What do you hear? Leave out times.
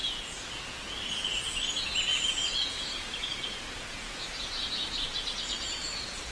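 Many birds chirping and twittering in short, high calls and brief gliding whistles over a steady hiss.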